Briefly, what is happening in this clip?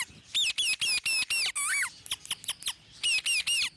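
A man mimicking parrot calls with his voice: quick runs of short, high, squeaky screeches broken by a few longer rising calls.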